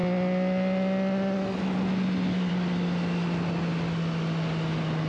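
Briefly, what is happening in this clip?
Triumph Trident 660's three-cylinder engine under way on the road.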